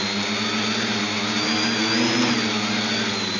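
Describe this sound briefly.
Tricopter's three electric motors and propellers whirring, heard up close from a phone mounted on the frame. Their pitch keeps rising and falling as the throttle changes in flight.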